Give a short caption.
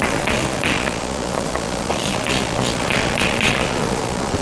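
Chalk tapping and scratching on a chalkboard as an equation is written: a string of irregular sharp taps.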